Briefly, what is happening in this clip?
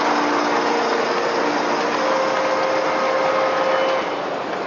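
Gauge 1 live steam model trains running past, including a double-headed pair of BR Standard Class 4 tank locomotives.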